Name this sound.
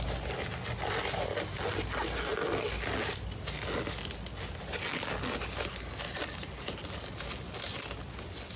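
plastic wrapping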